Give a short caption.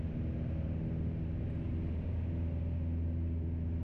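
Piper PA-28 light aircraft's piston engine and propeller droning steadily in flight.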